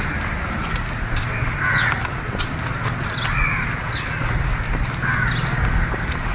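Birds calling outdoors: short, harsh calls repeated every second or two over a steady low rumble.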